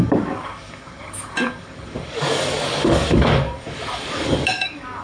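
Ceramic plates and cutlery set down on a wooden dining table: a few short knocks and clinks, a longer scraping rustle in the middle, and one ringing clink about four and a half seconds in.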